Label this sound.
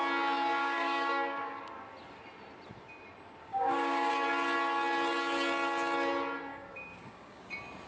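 train horn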